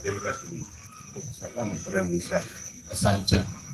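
Voices of a gathered crowd, loudest a little after three seconds in, over a steady high-pitched whine.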